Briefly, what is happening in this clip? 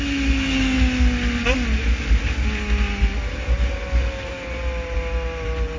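Motorcycle engine running under way, heard from the bike itself.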